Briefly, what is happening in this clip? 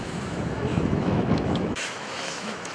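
Wind rumbling on the microphone over outdoor background noise.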